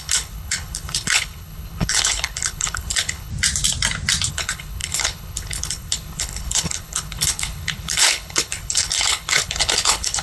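Foil wrapper of a Pokémon card booster pack crinkling and rustling as it is opened, a run of irregular sharp crackles and clicks, loudest about two-thirds of the way in.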